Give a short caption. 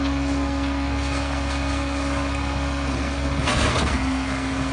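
EZ Pack Goliath rear-loader garbage truck's engine running steadily, with three sharp knocks as heavy yard-waste bags go into the hopper.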